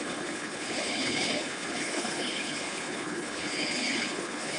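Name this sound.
breathing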